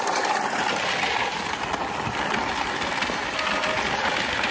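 Ice skate blades and the legs of a sliding stool scraping over the ice of a frozen lake, a steady scratchy hiss with small clicks through it.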